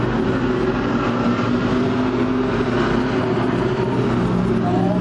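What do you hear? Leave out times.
Several stock car engines running together as the cars lap a short oval track. The sound is steady and loud, with the pitch shifting slightly as they pass.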